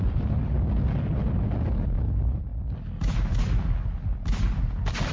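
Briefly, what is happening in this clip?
Heavy gunfire and explosions over a continuous low rumble.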